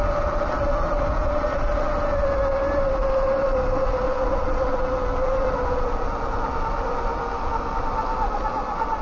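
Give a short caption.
Electric bike motor whining under way.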